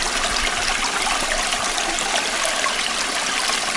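A steady rushing, hissing noise like running water, even in level, with faint crackles through it.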